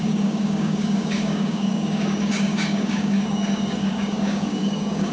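A steady low hum with a few faint clicks.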